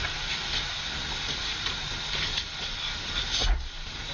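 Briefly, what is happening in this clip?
Kubota tractor's diesel engine running steadily under a hiss.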